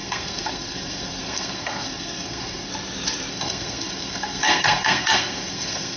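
Corned beef and sauerkraut frying in a pan with a low steady sizzle as they are stirred and turned with tongs. About four and a half seconds in, the tongs give four quick sharp clicks.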